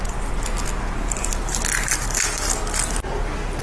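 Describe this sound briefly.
Close-up eating and food-handling sounds.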